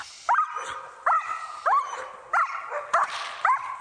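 German Shepherd barking six times in quick succession, each bark rising in pitch, as the decoy agitates it in protection training.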